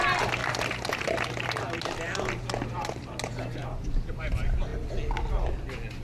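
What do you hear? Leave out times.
Pickleball rally: paddles striking the hard plastic ball in a long string of sharp, irregularly spaced pops.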